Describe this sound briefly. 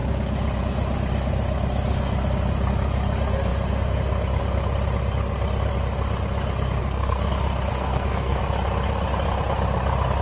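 Vintage Allis-Chalmers tractor engine idling steadily.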